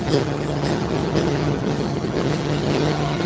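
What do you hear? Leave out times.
A passing train sounds its multi-chime locomotive horn in the grade-crossing pattern: long, long, short, long. Wheels clatter rhythmically over the rail joints throughout.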